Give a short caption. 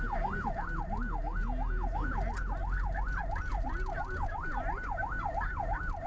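Ambulance siren on a fast yelp.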